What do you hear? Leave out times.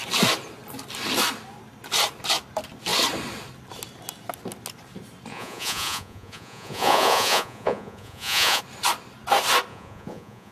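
Steel trowel scraping and spreading coloured finishing render on a wall in quick, irregular strokes.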